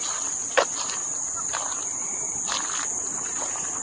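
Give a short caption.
Insects chirring in a steady, high-pitched drone, with the soft steps of someone walking at an even pace.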